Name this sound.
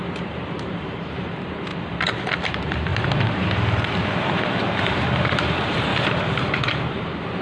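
paper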